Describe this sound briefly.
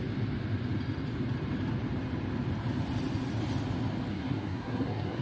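A train of old diesel railcars, led by an ALn 668-type unit, passing along a station track.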